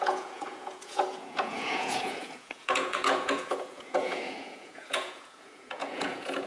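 Socket ratchet clicking in short runs as the terminal nuts on an ignition coil are tightened, with scattered light metallic tool clicks.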